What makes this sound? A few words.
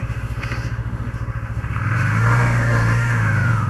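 motorcycle engine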